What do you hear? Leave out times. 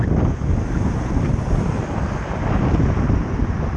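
Steady low rumble of wind buffeting a cyclist's camera microphone while riding, with overtaking car noise mixed into it.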